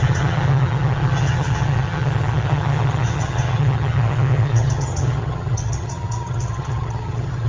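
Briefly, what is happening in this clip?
Migrating common cranes calling in the distance.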